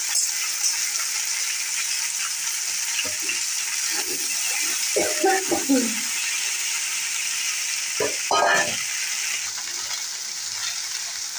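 Chopped okra sizzling in hot oil in a wok, with fried onion, just added to the pan. A metal spatula stirs it, scraping the pan a few times in the middle.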